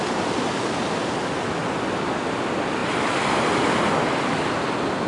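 Ocean surf washing in along the beach: a steady rush of waves that swells slightly in the middle.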